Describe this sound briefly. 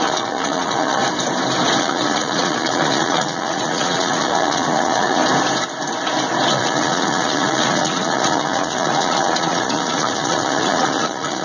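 Steady, unbroken mechanical running noise, like a motor running.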